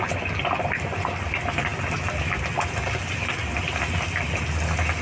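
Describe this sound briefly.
Bhatura dough deep-frying in very hot oil in a kadhai: a steady sizzle with many scattered crackles and pops.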